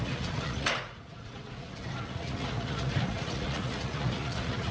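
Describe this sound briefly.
Belt-driven horizontal milling machine and the shop's overhead line shaft and flat belts running, a steady mechanical clatter with a regular clicking rhythm; the milling machine is driven backwards through a crossed belt.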